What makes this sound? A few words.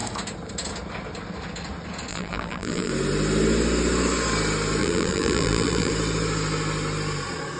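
truck engine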